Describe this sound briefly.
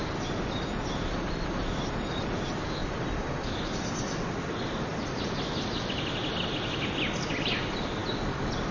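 Steady open-air background noise, an even hiss, with scattered high chirps now and then.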